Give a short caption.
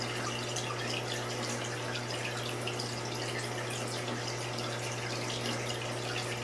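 Saltwater reef aquarium's circulating water, a steady trickling and bubbling over a constant low pump hum.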